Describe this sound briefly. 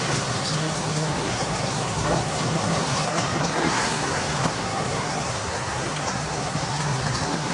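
Plantain slices sizzling as they fry in hot olive oil in a pot.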